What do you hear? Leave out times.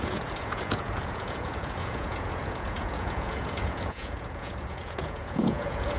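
Handling noise from wiring work at a pickup's third brake light: scattered light clicks and rustles as a loose coil of wire is bundled and tied off.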